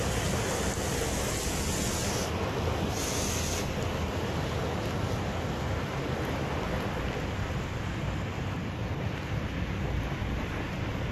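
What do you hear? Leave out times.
Heavy rain pouring onto a road: a steady hiss with a low rumble underneath.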